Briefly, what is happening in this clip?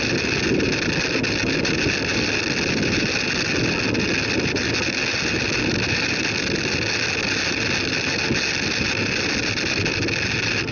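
Wind buffeting the microphone of a bicycle-mounted camera while riding, mixed with tyre and road noise and a steady high-pitched whine.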